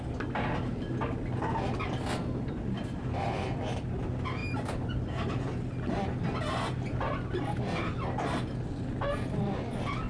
Marina, Red Bridge State Recreation Area, Amboy, IN, USA - Boats docked at the marina, Red Bridge State Recreation Area
Boats docked at the marina, Red Bridge State Recreation Area. Recorded using a Zoom H1n recorder. Part of an Indiana Arts in the Parks Soundscape workshop sponsored by the Indiana Arts Commission and the Indiana Department of Natural Resources.